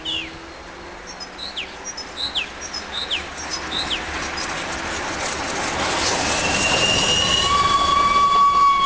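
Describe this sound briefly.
A1 class steam locomotive 'Tornado' with its train approaches and passes at speed.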